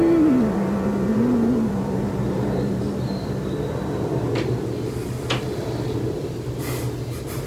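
The end of a slow piano-and-voice ballad: a last sung note bends and wavers for about two seconds, then the piano's low chord rings on and slowly dies away. A few faint clicks come in the second half.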